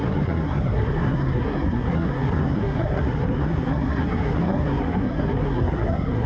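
Cessna 172's engine and propeller droning steadily in flight, heard through the headset intercom feed.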